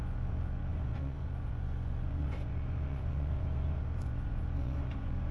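Kubota KX040 mini excavator's diesel engine running steadily under load while the arm and bucket dig out palmetto roots, with a couple of faint clicks.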